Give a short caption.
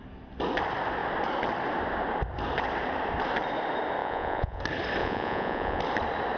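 Squash rally.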